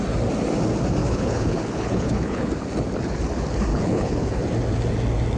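Small sea waves breaking and washing over a rocky, pebbly shoreline, a steady surf wash, with wind rumbling on the microphone.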